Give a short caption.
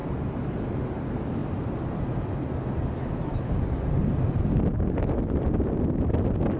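Steady outdoor background rumble dominated by wind on the microphone.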